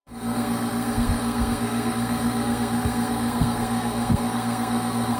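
Portable air conditioner, converted to water cooling with a plate heat exchanger in place of its condenser, running with a steady low hum. A few soft low knocks come through now and then.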